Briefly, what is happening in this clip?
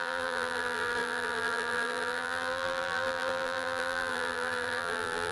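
Brushless motors and propellers of a 250-size FPV racing quadcopter, heard close up from its onboard camera: a steady whine of several stacked tones that drifts slightly up and down in pitch with the throttle.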